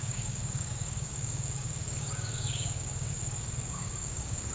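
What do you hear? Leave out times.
Steady high-pitched insect chorus.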